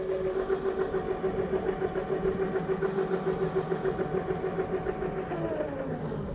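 Razor E325 electric scooter's 24 V chain-drive motor howling loudly as a steady high whine at top speed. About five and a half seconds in, the whine falls in pitch and fades as the scooter slows.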